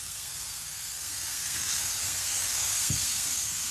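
N-gauge model train running on its track: a steady rushing hiss that grows louder towards the middle and then eases off, with two soft knocks in the second half.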